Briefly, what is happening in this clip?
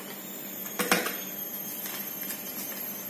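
A plastic bag of rice flour handled and shaken over a food chopper jar.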